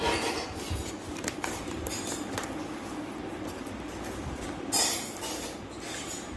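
A cardboard parcel sealed with packing tape being cut with scissors and pulled open by hand, heard as rustling and tearing in short bursts, the loudest about four and a half seconds in, over a steady low hum.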